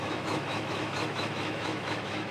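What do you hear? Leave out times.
Several racing trucks' heavy diesel engines running steadily as the trucks move along the track.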